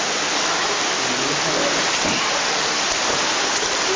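Steady rush of flowing water in a cave, an even, unbroken hiss.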